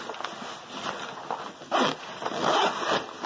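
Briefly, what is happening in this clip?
Zipper on a 600D nylon fishing backpack being pulled in a series of short strokes, in two spells, opening a pocket of the bag.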